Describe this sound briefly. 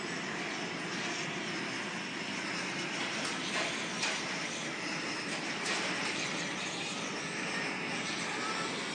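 Steady, even roar of a glass hot shop's gas-fired furnace and ventilation running.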